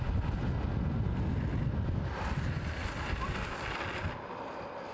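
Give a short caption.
Wind buffeting the microphone over a steady low road rumble at downhill speed.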